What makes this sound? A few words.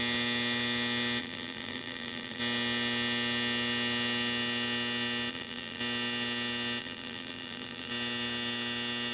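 electrical circuit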